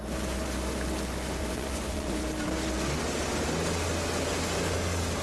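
Water rushing and splashing as a person in a wetsuit is towed fast through a lake on a tow bar, over a steady low hum. A faint steady tone in the hum stops about two and a half seconds in.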